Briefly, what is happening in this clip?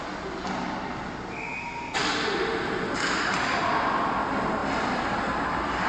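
Ice hockey game play sound in an arena: skates and sticks on the ice with spectator noise.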